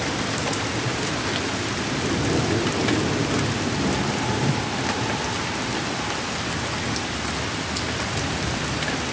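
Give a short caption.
Thunderstorm: steady heavy rain falling.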